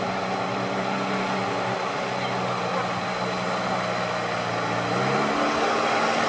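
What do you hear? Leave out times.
Engine of a lifted UAZ off-roader running steadily at low revs as it wades through a muddy pond.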